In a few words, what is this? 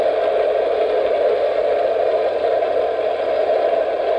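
film projector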